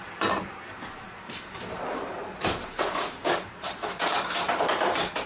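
A kitchen knife set down on a wooden cutting board with one knock, then a kitchen drawer opened and metal cutlery clattering and clinking in a quick run of sharp knocks as someone rummages through it.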